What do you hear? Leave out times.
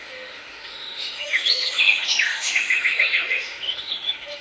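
Birdsong: several small birds chirping and trilling, in quick overlapping runs of short repeated notes.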